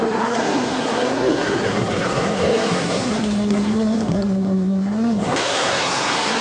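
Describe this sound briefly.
Rally car engines run at high revs on a gravel stage as several cars pass one after another. The pitch rises and falls sharply through throttle lifts and gear changes over a hiss of tyres and gravel. The sound changes abruptly a few times, where one pass is cut to the next.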